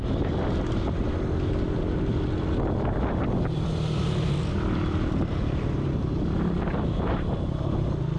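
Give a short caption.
ATV engine running while being ridden, a steady drone whose pitch shifts up and down several times with the throttle, over a dense rushing noise.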